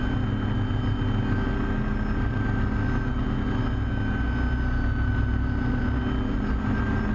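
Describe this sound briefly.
MD500C helicopter's turboshaft engine and rotor heard from inside the cockpit: a loud, steady rotor rumble under a whining engine tone as the helicopter lifts off the deck.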